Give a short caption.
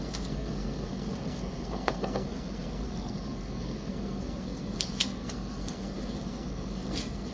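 Steady low background hum with scattered faint clicks and taps, as gloved hands press dough in a lined metal baking tray.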